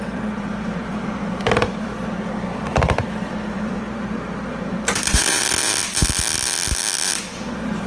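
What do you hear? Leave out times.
MIG welder tacking a steel weld elbow onto an exhaust manifold flange.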